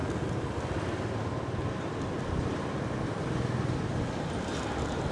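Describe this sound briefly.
Steady road noise from a motorbike riding through city street traffic: its engine and the rush of wind blend with other motorbikes passing close by.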